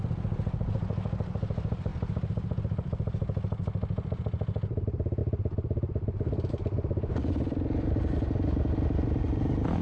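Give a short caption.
Yamaha YZ400F four-stroke single-cylinder engine on a three-wheeler conversion, running under load while ridden.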